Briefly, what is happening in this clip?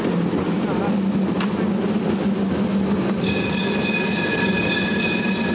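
San Francisco cable car running along its track with a steady low rumble, broken by high-pitched metal-on-metal squeals.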